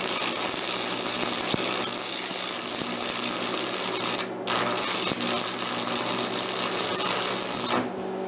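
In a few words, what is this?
arc welder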